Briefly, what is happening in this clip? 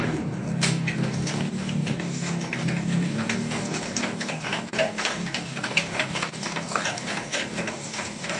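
Wire whisk beating egg yolks, sugar and water in a stainless steel bowl.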